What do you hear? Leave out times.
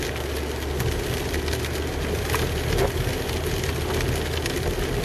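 Car cabin noise while driving on a wet road: steady engine and tyre noise.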